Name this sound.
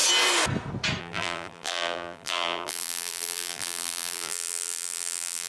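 chop saw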